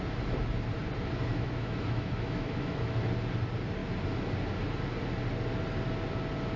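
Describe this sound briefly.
Cabin noise of a Boeing 787-8 during takeoff and climb: its GE GEnx-1B engines at high thrust and the airflow, heard from a window seat as a loud, steady rumble with a faint steady whine.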